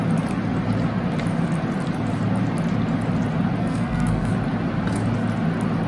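Steady low hum and hiss, with faint scrapes of a plastic spoon stirring thick white sauce into spinach and mushrooms in a steel pan.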